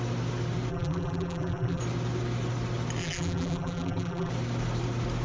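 A steady, low machine hum with no change in pitch or level, and a brief light clink about three seconds in.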